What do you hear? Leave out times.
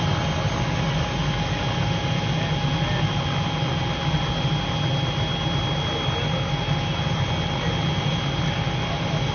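Small two-bladed helicopter running on the ground with its rotor turning: a steady, even engine and rotor drone with a thin high whine over it.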